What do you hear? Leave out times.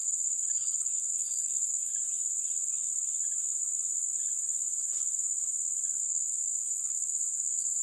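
Steady insect chorus.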